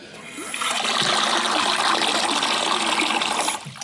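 Bath tap running, water pouring into a shallow pool of bathwater in the tub with a steady rushing splash; it starts about half a second in and stops suddenly near the end.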